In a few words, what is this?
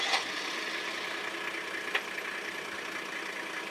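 engine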